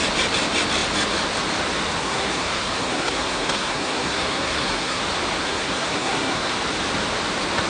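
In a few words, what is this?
hand saw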